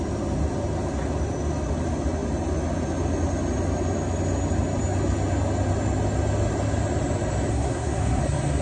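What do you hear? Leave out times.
Boeing 757's tail-mounted gas-turbine auxiliary power unit spooling up during a start: a steady rumble under a high whine that climbs slowly in pitch and grows louder.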